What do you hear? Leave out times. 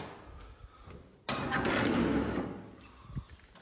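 Old wooden doors being pushed open and banging shut.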